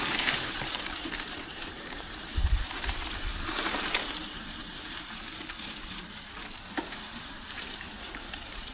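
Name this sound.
bicycle tyres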